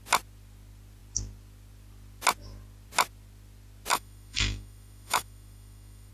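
Computer mouse clicking: about seven short, sharp clicks, roughly a second apart.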